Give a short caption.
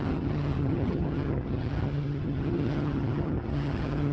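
Blue Wave 2800 Makaira center-console boat with twin 300 outboards running at speed through choppy open sea. Heavy wind buffets the microphone over the rush of spray and waves along the hull, with a steady engine hum through the first two-thirds.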